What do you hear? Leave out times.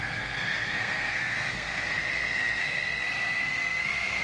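Rolls-Royce Avon Mk 1 turbojet starting on its cartridge starter.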